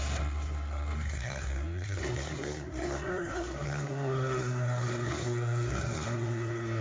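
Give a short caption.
Demolition-derby compact cars' engines revving hard, the pitch swooping up and down again and again over a steady low engine drone.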